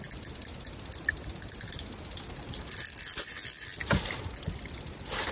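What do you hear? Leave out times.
Spinning reel being cranked to bring in a hooked trout, its gears clicking rapidly and steadily.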